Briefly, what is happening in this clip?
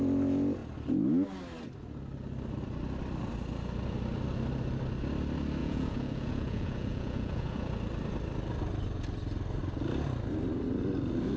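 Dirt bike engine heard onboard, revving up and down as it is ridden hard.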